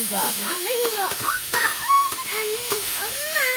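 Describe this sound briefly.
Shredded bamboo shoots sizzling in a wok while a metal spatula stirs and scrapes them, clicking against the pan.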